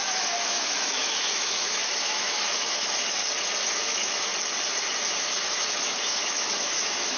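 Steady sizzling of sliced onion, capsicum and green chillies frying with sauces in a pan over a low flame, with a few faint clicks near the end.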